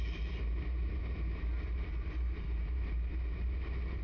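Caterpillar 320 hydraulic excavator's diesel engine running, heard from inside the operator's cab as a loud, steady low rumble.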